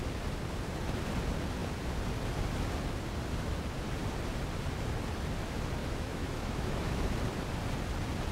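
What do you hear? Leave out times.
A waterfall's steady rushing noise, even and unchanging throughout.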